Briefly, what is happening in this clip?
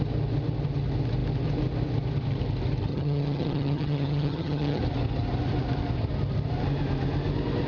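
Open sportsman dirt modified's small-block V8 running at low speed, heard from on board at close range, with light throttle changes.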